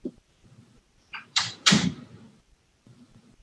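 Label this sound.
laughter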